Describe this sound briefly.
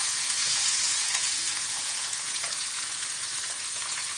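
Eggs and cluster beans sizzling in a nonstick frying pan, a steady hiss, while a steel spoon stirs and scrambles them. Irregular scrapes and taps of the spoon against the pan come through the sizzle.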